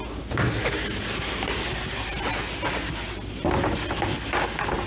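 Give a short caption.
Whiteboard duster rubbing across a whiteboard as the board is wiped clean, with a few sharp knocks.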